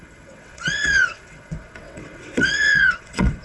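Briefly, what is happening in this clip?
Cat meowing.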